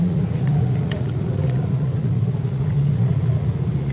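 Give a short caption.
Cats crunching dry kibble, heard as scattered short sharp clicks, over a steady low rumble.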